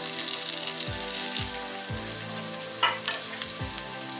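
Hot oil sizzling in a kadai as Kashmiri chilli powder is stirred into fried ginger-garlic paste and whole spices with a spoon, with a short scrape of the spoon against the pan about three seconds in.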